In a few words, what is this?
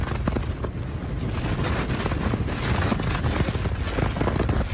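motorcycle exhaust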